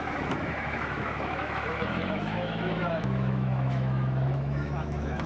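River boat's engine running loud, its low drone coming up about two seconds in and growing stronger again a second later as it throttles up, over a wash of noise and people's voices.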